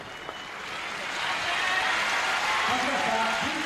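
Arena crowd applauding the announced winner of a kickboxing bout. The applause dips at first and swells from about a second in.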